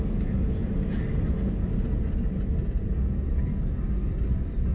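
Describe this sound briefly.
Cabin noise of an Airbus A320neo taxiing, heard from a seat beside the wing: its CFM LEAP-1A engines at taxi power give a steady low rumble.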